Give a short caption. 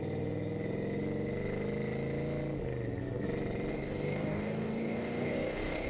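1964 Pontiac GTO's V8 accelerating hard from a standstill, heard from inside the cabin.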